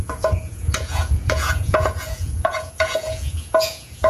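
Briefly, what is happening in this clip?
Spatula scraping and knocking against a wok as stir-fried shrimp is pushed out onto a plate.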